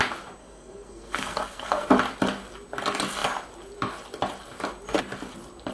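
A metal spoon scraping and knocking against a plastic bowl in quick, irregular strokes as it mashes curd cheese with eggs and sugar into a filling.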